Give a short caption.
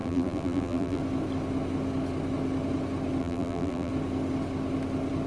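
Mitsubishi Fuso Aero Midi MK bus's 6M61 inline-six diesel heard from inside the cabin, idling steadily while the bus stands still.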